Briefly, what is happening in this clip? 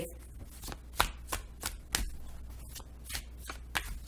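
A deck of tarot cards being shuffled by hand.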